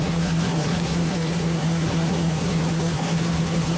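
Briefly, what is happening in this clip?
Small-block Chevrolet 427 V8, built for 600 hp, running on an engine dyno at a steady speed with no revving. It holds one constant low tone with an even level.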